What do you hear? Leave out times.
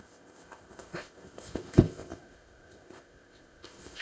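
Hands handling and opening a cardboard box.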